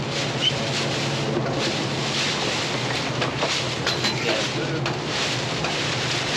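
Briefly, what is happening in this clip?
A plastic trash bag rustling and crinkling again and again as it is handled and rummaged through, over a steady low hum.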